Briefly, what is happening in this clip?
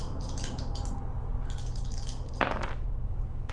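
Dice rattling in a cupped hand and clicking onto a cardboard board-game board.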